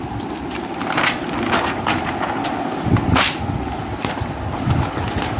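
Textbook pages being flipped: a series of short paper flicks and rustles, the loudest about three and a half seconds in, over low handling noise.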